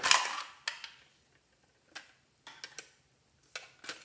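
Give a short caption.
Hands handling a tin box and a plastic tray of sprinkles and small cosmetic items.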